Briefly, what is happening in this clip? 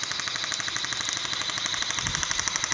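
Two sharp single snaps.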